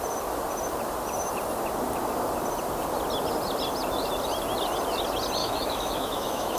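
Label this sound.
songbird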